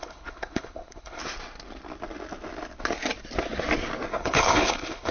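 A small cardboard shipping box being opened by hand: a run of papery rustling, scraping and tearing, loudest in a burst about four seconds in.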